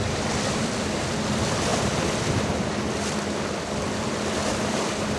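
Ocean waves washing at a coastal inlet, with wind buffeting the microphone and a steady low hum underneath.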